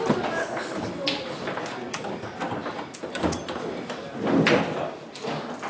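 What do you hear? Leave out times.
Foosball played on a Rosengart table: the hard ball struck by the rod figures and banging off the table walls.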